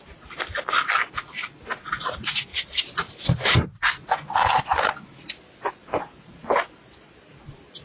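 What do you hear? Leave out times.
Kinetic sand being pressed, squeezed and crumbled by hand into a plastic toy-car mould: irregular soft crunches and crackles, with a few louder knocks against the plastic.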